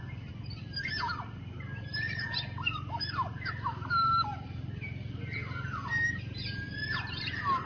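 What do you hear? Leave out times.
Black-naped oriole (kepodang) calling: many short whistled and chirping notes that slide in pitch, coming in quick, often overlapping runs throughout.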